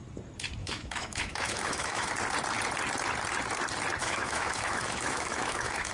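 Crowd applauding: a few scattered claps about half a second in, quickly joined by many hands into steady clapping.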